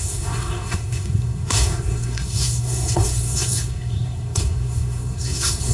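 A few sharp clicks and knocks over a low steady hum: the loudest about two seconds in, then two lighter ones each about a second and a half later.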